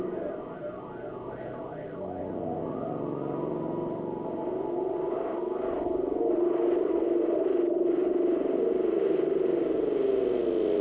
corridors, mladinska - radio dwarf
after more then a minute of this interesting sound curves speaker explained this was radio dwarf